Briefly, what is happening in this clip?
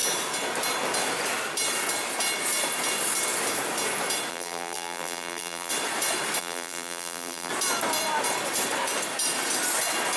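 Freight train of hopper cars rolling past: a steady rumble and clatter of steel wheels on the rails, with a few brief squeals now and then.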